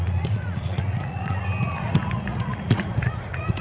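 Soccer balls being kicked and passed on artificial turf: a string of short, sharp thuds at irregular intervals, several balls going at once. Faint shouts and calls from boys' voices carry across the field between the kicks.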